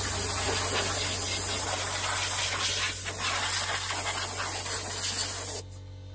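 Compressed-air blow gun blasting air through a PC case: a loud, steady hiss that wavers as the nozzle is moved, then cuts off suddenly about five and a half seconds in.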